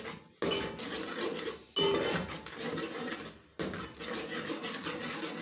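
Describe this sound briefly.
A metal ladle scraping and clattering against the inside of a metal cooking pot as onion and spice masala is stirred, in runs of strokes with a few short breaks.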